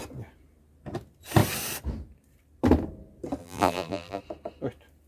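A thin spacer strip being pressed and knocked into place along the inside of a wooden hive box: a short scraping rub about one and a half seconds in, a solid knock about a second later, then a quick run of light taps and clicks.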